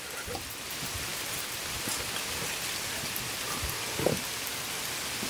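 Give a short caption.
Heavy rain falling, with scattered single drops ticking close by.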